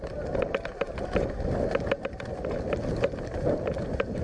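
Running footsteps on grass and dirt, with gear and rifle knocking and rattling at an irregular pace, over wind rumbling on the microphone of a camera carried by the runner.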